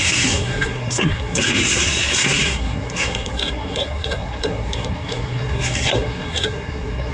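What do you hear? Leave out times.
Hands working monofilament fishing line around wooden dowel pegs on a pine board.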